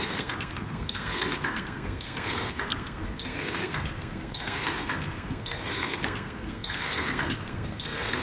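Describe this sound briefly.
LDT-YFFT-2000 automatic express envelope sealing and labeling machine running.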